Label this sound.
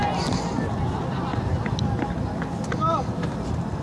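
voices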